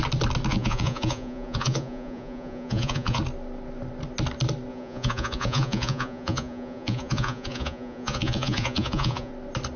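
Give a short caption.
Typing on a computer keyboard.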